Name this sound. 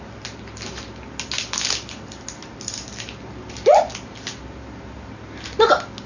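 rustling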